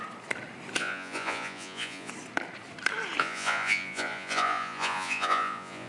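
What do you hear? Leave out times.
A long pickleball rally: paddles striking the hard plastic ball in a quick, irregular run of pops, with players' footwork on the court between hits.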